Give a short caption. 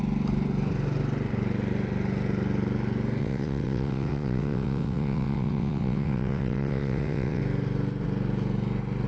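Petrol walk-behind lawn mower's single-cylinder engine running steadily under load while the mower is pushed through dry grass, cutting it.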